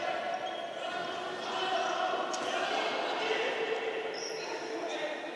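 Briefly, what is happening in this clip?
Echoing futsal hall during a stoppage in play: several voices of players and people in the hall calling out at a distance, with a few knocks of a ball on the court.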